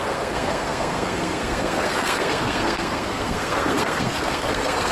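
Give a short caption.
Shallow river water running and rippling in a steady rush.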